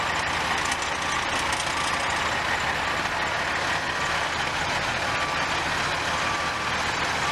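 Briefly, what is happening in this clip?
International 9400i dump truck's Caterpillar C15 turbo diesel running steadily.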